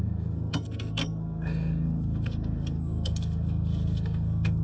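Scattered light metallic clicks and scrapes as a bolt is turned by hand into a jacking rail under a car, over a steady low hum.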